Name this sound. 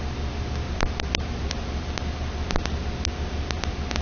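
film crackle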